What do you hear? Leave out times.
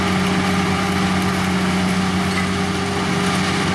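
Diesel engine of heavy road-construction machinery running steadily at constant speed, a low even hum with no change in pitch.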